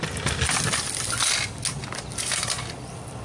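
Crunching and crackling of a kick scooter's wheels and feet over dry leaf litter and dirt: a quick run of crackles, loudest about a second in, thinning out near the end.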